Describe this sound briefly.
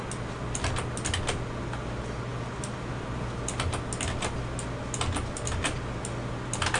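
Typing on a computer keyboard in scattered, irregular keystrokes, over a low steady hum.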